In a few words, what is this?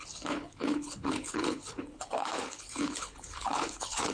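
ice chewing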